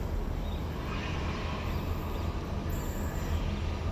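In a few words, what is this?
train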